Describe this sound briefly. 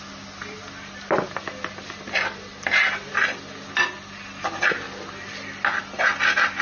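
Bare hand rubbing and squeezing chili powder and chopped aromatics against the inside of an unglazed clay pot: a gritty scraping.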